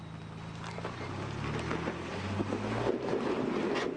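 Ford Bronco's engine pulling under load while it climbs a steep rock ledge, its note rising slightly and then dropping away about three seconds in, with a rough grinding of tyres scrabbling on the rock growing louder over the second half and a sharp click near the end.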